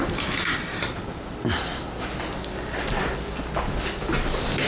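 A few scattered light clicks and knocks from someone moving about and handling equipment, over a faint hiss.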